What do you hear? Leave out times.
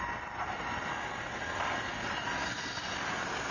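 An E7/W7-series Shinkansen passing close by a platform: a steady rush of air and wheel-on-rail noise with a high hiss.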